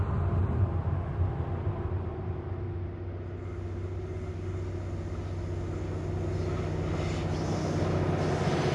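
Pacific National 82 class diesel-electric locomotive, its EMD 12-710 diesel engine running with a steady low drone that grows louder as it approaches and passes. Wheel and rail noise rises near the end as the flat wagons follow.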